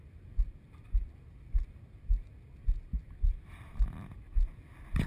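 Low, even thumps repeating a little under twice a second, with a faint click on each, over a quiet steady background. Near the end a loud rustling rush of handling and wind on the microphone.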